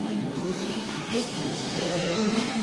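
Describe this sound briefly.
Several 65 cc two-stroke motocross bike engines running at once, their pitch rising and falling as the throttles open and close through the turns.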